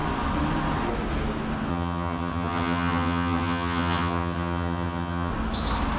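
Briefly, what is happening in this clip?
Large-format inkjet printer printing a banner.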